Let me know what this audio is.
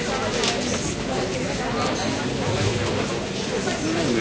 Recording of a village main square where people are having a drink outside. This has been done at St Gildas de Rhuys in Bretagne